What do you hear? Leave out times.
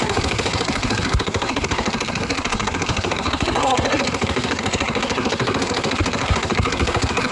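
Snorkeled riding lawn mower engine with a raised exhaust, running steadily with a fast, even beat just after starting.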